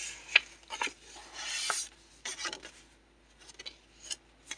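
Paper pages of a handmade junk journal being turned and handled: soft rustling and rubbing of paper, with a few light clicks and taps.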